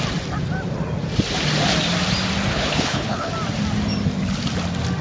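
Gulls giving short, scattered calls overhead, over the steady wash of small waves breaking on the shore.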